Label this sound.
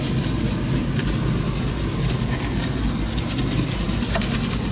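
cloth wiping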